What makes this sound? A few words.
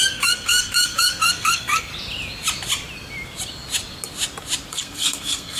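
squeak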